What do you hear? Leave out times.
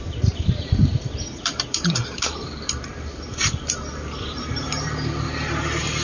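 Parts being handled on a workbench: a run of low bumps.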